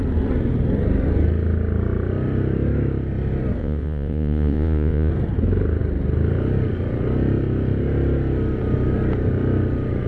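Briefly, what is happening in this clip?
ATV engine running under way, its pitch wandering up and down with the throttle.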